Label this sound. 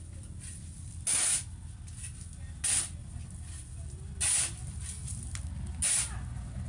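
shovel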